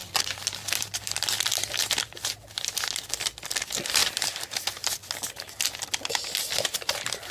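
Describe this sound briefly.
A sheet of lined notebook paper being folded and creased by hand into a paper fortune teller: irregular crinkling and rustling with many short crackles, coming and going.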